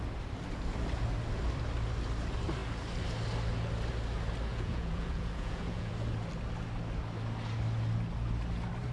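Wind buffeting the microphone over choppy water lapping around a kayak, with the steady low drone of a motorboat engine nearby that grows a little louder near the end.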